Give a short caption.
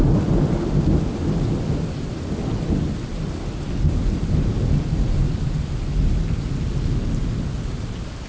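Recorded thunderstorm.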